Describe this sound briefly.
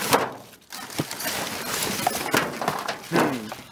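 Cardboard boxes and plastic packaging being rummaged through by hand: crinkling and rustling with several sharp knocks as the boxes shift.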